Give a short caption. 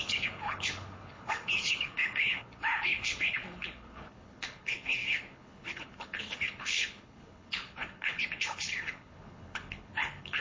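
Pet budgerigar warbling and chattering in rapid bursts, mixed with squawks and chirps, with short pauses between runs.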